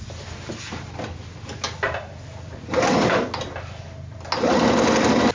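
Pfaff computerised sewing machine stitching a seam in two short bursts, a brief one about two and a half seconds in and a longer one a second later that stops abruptly near the end.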